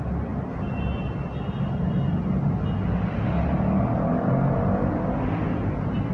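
Steady low background rumble, getting slightly louder about halfway through, with a few faint high tones about a second in.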